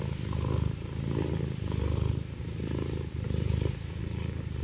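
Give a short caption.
Domestic cat purring faintly and steadily while being stroked on the belly.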